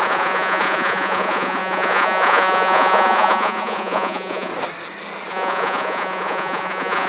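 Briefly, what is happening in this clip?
Large X-Class racing quadcopter on 13-inch propellers in flight, heard from its onboard camera: a rushing of air and propeller noise that swells several times with speed and throttle, over a low propeller hum that shifts in pitch.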